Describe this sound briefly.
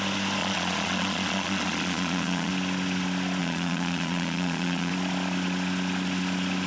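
Powered hang glider (ultralight trike) engine idling at a steady, unchanging pitch while the trike waits on the ground before takeoff.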